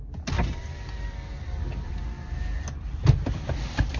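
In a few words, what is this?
car motor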